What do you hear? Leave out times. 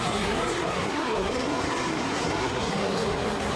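Jet noise from an Embraer Legacy 650's twin Rolls-Royce AE 3007 turbofans as it lands: a steady rushing engine sound.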